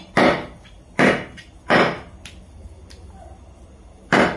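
Meat cleaver chopping raw field-rat meat on a thick round wooden chopping block: four sharp chops, the first three about three-quarters of a second apart, then a pause of about two seconds before the fourth.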